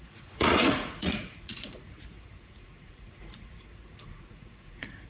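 A brief metallic scrape and then two sharp clicks as a steel rule and the depth stop of a metal plough plane are handled and set against each other, with a few faint ticks near the end.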